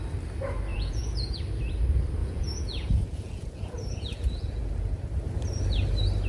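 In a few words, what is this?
bird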